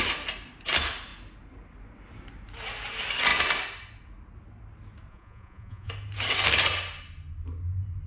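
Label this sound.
cordless drill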